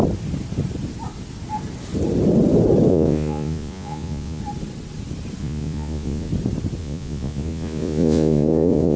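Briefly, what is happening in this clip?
Wind buffeting the camera microphone in long gusts.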